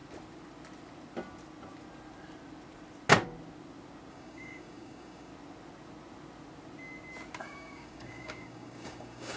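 Microwave oven being started: its door shuts with a sharp clack about three and a half seconds in, a few faint keypad beeps follow, and the oven starts humming near the end as it begins heating.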